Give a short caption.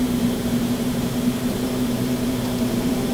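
A steady low machine hum with a faint hiss, even throughout with no clicks or changes.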